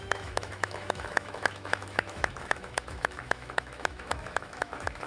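Audience applauding, with sharp individual claps standing out close by, several a second.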